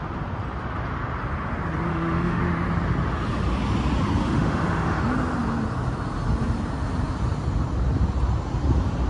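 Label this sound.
traffic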